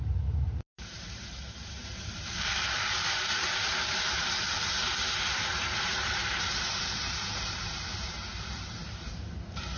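Steady hissing from a steel pot of pumpkin pieces cooking on a gas stove. The hiss grows louder about two and a half seconds in and eases near the end.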